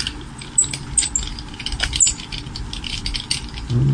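Screwdriver turning small screws into the metal housing of a tweeter driver: irregular light clicks and metallic ticks, some with a short high ping, as the back of the tweeter is screwed together after its coil repair.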